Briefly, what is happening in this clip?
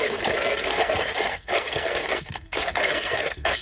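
Vintage Geska box-type hand-crank coffee grinder grinding coffee beans.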